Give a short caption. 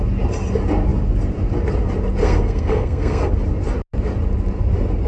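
Cardboard boxes and other discarded items rubbing and scraping as they are shifted about in a dumpster, in short irregular scrapes over a steady low rumble.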